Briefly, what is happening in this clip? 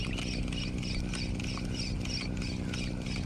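Daiwa Crossfire LT 1000 spinning reel being cranked to retrieve a lure, giving a rapid, even ticking that pauses a few times, over a steady low hum.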